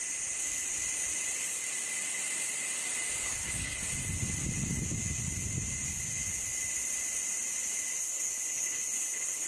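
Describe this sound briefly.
Steady insect chorus.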